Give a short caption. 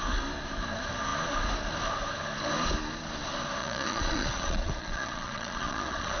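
KTM 250 SX-F four-stroke single-cylinder motocross engine revving up and down under hard acceleration and shifting while racing.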